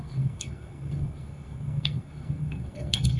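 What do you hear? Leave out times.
A few small, faint clicks and taps as a flat flexible ribbon cable is pushed into the T-con board's connector.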